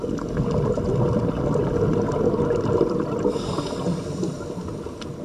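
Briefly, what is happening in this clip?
Scuba diver breathing through a regulator underwater.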